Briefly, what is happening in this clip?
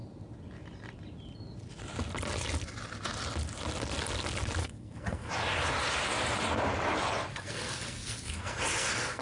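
Hands squeezing, kneading and crumbling wet, gritty sand-and-cement mixture in water in a plastic tub.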